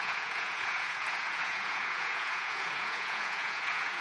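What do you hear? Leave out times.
Steady applause from deputies in a parliamentary chamber: many hands clapping at once.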